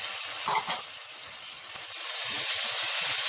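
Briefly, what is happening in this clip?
Chopped tomatoes and onions sizzling in hot oil in a steel pot as they are stirred.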